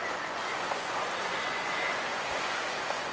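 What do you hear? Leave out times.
Busy city street at night: steady traffic noise from passing cars and trucks, with small scattered clicks and knocks.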